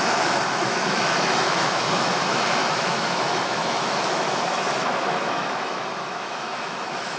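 Loud, steady rushing noise from a projection show's soundtrack over loudspeakers, fading away over the last few seconds.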